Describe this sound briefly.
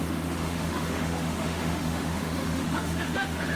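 Plastic film pre-washer machine running, a steady low machine hum with a noisy wash over it.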